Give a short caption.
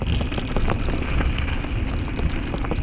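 Downhill mountain bike riding fast over a dirt and rocky trail: tyres running over the ground, with many quick rattles and knocks from the bike over rough ground, under steady wind rush on the microphone.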